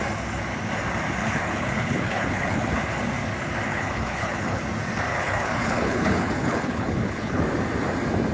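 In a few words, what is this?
tamping machine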